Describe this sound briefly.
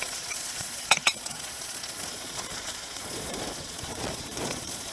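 Pork belly sizzling on a tabletop grill, a steady hiss, with a few sharp clicks of metal utensils against dishes.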